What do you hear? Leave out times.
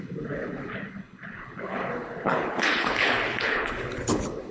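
Murmur of players' and spectators' voices echoing in a large indoor hall, with scattered sharp knocks and thuds.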